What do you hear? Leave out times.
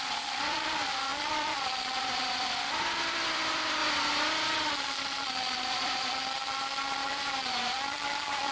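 FPV quadcopter's brushless motors and propellers, heard from the onboard camera, whining steadily with a pitch that rises and falls with throttle.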